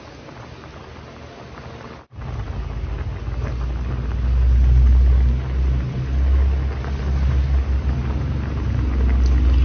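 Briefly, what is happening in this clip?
A pot of estofado broth simmering with a steady bubbling hiss.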